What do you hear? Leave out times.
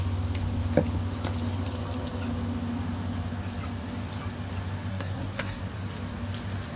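Insects chirping in a high, steady band over a low hum, with a few faint clicks as wild rambutans are peeled by hand.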